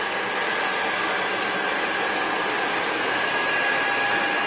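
Dreame H12 Pro cordless wet-dry floor vacuum running steadily, with a high motor whine, as it sucks up a liquid spill from a tile floor.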